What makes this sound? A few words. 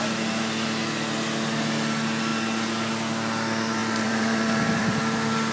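engine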